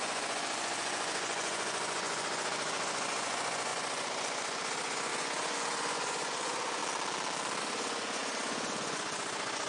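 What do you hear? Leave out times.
Fiber laser engraving the steel head of a sledgehammer: a steady, dense crackling hiss of the pulsed beam marking the metal, without pause.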